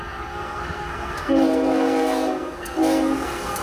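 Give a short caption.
CSX freight locomotive's air horn sounding a chord in several blasts as the engine approaches slowly.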